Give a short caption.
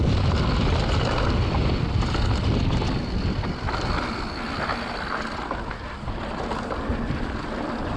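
Wind buffeting the camera microphone during a fast mountain-bike descent on dirt singletrack, mixed with the knobby Maxxis tyres (Assegai front, DHR II rear) rolling over the trail and the bike chattering over bumps.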